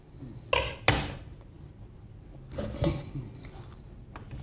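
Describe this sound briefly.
Metal cutlery clicking against a ceramic plate.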